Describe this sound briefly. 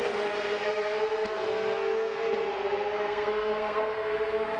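Ferrari F430 GTC race car's V8 engine at high revs.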